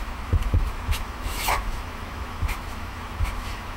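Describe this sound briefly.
Felt-tip marker drawing on paper: faint, short scratchy strokes in a quick irregular series, with a few soft low knocks.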